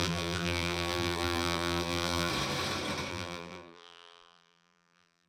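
Electric drain-cleaning machine's motor running and spinning its spiral cable with a steady hum. It is switched off about three and a half seconds in and winds down to quiet within a second.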